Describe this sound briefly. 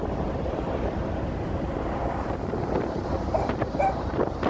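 Wind buffeting the microphone on the open deck of a car ferry under way, over the steady low drone of the ship and the rush of its wake.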